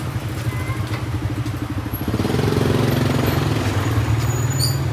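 Motor scooter engines running close by in alley traffic. One grows louder about two seconds in as it passes, then eases near the end.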